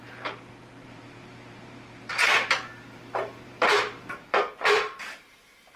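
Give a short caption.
Metal clanks and knocks from the steel quick-attach latch levers and pins on a New Holland TN75DA front loader, worked by hand while its tack-welded temporary repair is tested.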